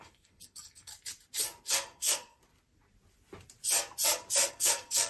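Trigger spray bottle of degreaser squirting into a plastic air fryer basket: three quick sprays, a pause, then five more.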